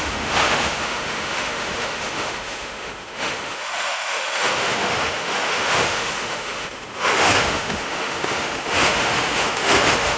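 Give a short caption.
Hot tent fabric rustling and swishing as it is handled, pulled and raised over its poles, in a run of irregular swishes and short scrapes.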